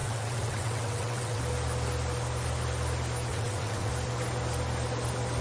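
Crickets chirping in a fast, even, high-pitched pulse over a faint low steady hum.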